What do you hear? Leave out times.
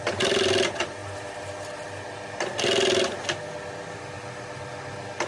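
Industrial sewing machine stitching leatherette backed with fabric.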